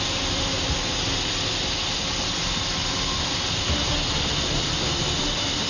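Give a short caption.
Custom hydraulic band sawmill with a 67 hp turbo diesel running steadily under load as its band blade saws through a large log. It makes a loud, even mix of engine noise and cutting noise.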